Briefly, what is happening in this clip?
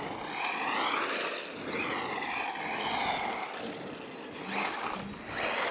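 Remote-control car driving on concrete: its electric motor whine and tyre noise swell and fade, rising and falling in pitch as it speeds up and slows.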